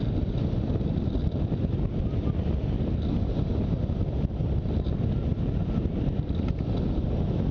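Airflow of a hang glider in flight buffeting the camera microphone: a steady, loud, low wind rush.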